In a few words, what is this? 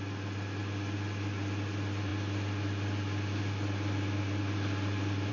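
lathe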